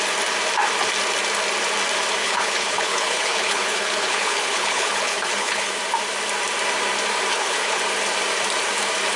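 Sliced mushrooms and garlic sizzling steadily in a nonstick frying pan, with a few short clicks and scrapes of a spatula stirring them.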